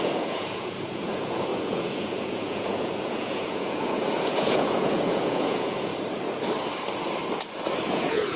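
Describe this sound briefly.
Sea waves breaking and washing up a pebble beach.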